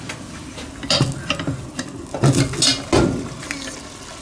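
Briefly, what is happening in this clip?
Metal clinks and knocks of a lid lifter on a cast-iron Dutch oven's lid as it is lifted off.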